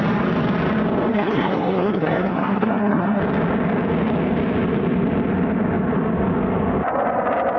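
Eurofighter Typhoon's twin EJ200 jet engines, loud and steady as the fighter pulls out of a strafing dive, with a shifting, phasing quality as it passes. The upper hiss sinks gradually, and the deep rumble cuts off abruptly about seven seconds in.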